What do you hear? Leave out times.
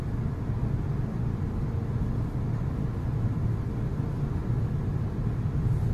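Steady low rumble and hum inside the cabin of an Iyo Railway 2000 series tram, a former Kyoto City tram.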